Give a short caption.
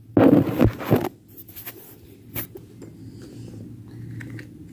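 Metal spoon knocking and scraping against a plastic tub while stirring flour and water into a dough.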